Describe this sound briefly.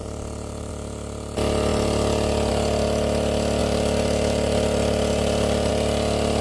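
Small engine-driven water pump running steadily, pumping water out of a pool through a suction hose.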